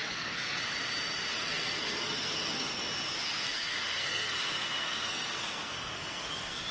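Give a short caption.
Twin jet engines of Blue Angels F/A-18 Hornets running at low taxi power: a loud, steady high whine over a rushing noise.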